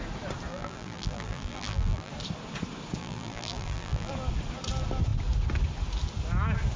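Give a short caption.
Outdoor softball-field ambience: distant voices of players, a low fluctuating rumble of wind on the microphone, and scattered sharp clicks.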